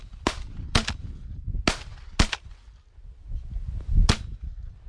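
Shotguns fired at a flock of ducks: six sharp reports in quick succession from more than one gun, over about four seconds, with a gap before the last shot.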